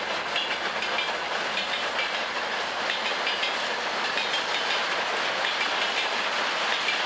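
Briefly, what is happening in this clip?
Freight train passing.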